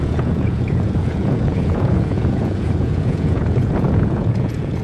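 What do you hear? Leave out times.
Motorcycle engine running under load as the bike rides over a rough, stony dirt track, with loose stones clattering under the tyres.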